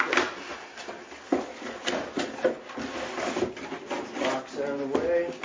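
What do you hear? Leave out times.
Cardboard packaging and foam inserts being handled and pulled out of a laptop shipping box: irregular rustling, scraping and knocks of cardboard.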